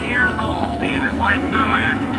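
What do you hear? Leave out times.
Modified race cars' engines running in a steady drone, with a man's voice talking over it at times.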